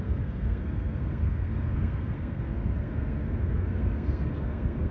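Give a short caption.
Steady low outdoor rumble.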